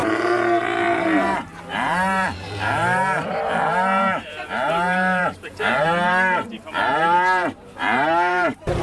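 Cattle mooing in a quick run of short calls, about one a second, each rising and then falling in pitch; the calls stop abruptly near the end.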